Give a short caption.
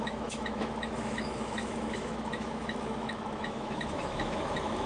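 Semi-truck engine running, heard inside the cab while driving slowly through town.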